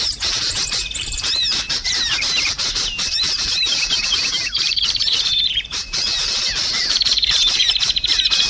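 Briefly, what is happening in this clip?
Bird-lure recording of sooty-headed bulbuls (kutilang) calling noisily, mixed with the chirps and twitters of many small birds in a dense, continuous chorus of high, chattering calls and short whistles.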